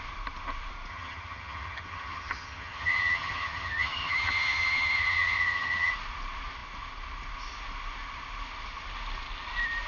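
Airflow rushing over the action camera's microphone in a paraglider flight, a steady noise. Partway through, someone whistles a single held note for about three seconds, wavering a little at its start, and there is a sharp click shortly before.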